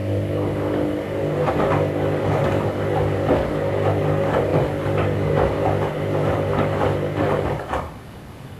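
Candy front-loading washing machine's drum motor turning the drum in one wash tumble, a steady hum with the down jacket load knocking and thudding as it tumbles. It runs for about eight seconds and then stops abruptly.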